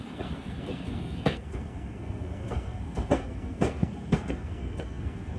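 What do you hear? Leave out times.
Heritage railway passenger carriage running along the track, heard at an open window: a steady low rumble of wheels on rail with irregular clickety-clack clicks as the wheels pass over rail joints.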